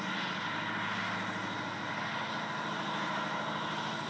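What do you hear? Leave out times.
Towboat's diesel engines pushing a barge tow upriver: a loud, steady, low engine drone.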